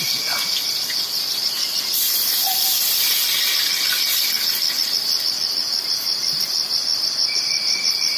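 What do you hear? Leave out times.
Steady, high, fast-pulsing insect chorus.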